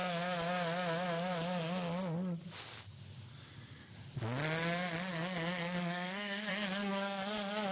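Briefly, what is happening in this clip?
A man's voice holding long sung notes with a wavering vibrato into a microphone.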